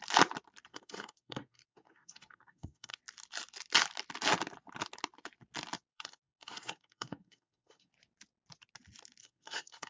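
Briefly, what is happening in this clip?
Foil trading-card pack wrappers (2015 Panini Contenders baseball) being torn open and crinkled by hand, one pack after another.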